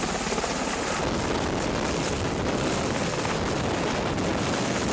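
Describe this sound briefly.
UH-60 Black Hawk helicopter's rotor and turbine engines, loud and rushing as it comes in low overhead and sets down.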